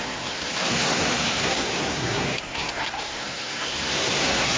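Sea surf washing onto the shore, swelling and easing as waves come in, with two short clicks a little past halfway.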